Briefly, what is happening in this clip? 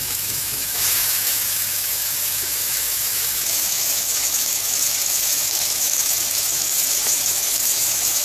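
Minced-lamb burger patties sizzling in oil on a flat nonstick griddle pan.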